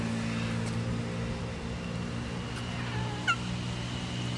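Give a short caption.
Ducks calling at the pond's edge.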